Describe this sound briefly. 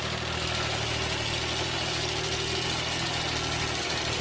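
Iseki TX2160 compact tractor's engine running steadily under load as it tows a trailer through mud, growing louder as it approaches and draws alongside.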